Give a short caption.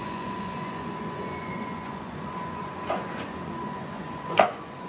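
Two-car electric commuter train at a station platform starting to pull away, over a steady high electric tone.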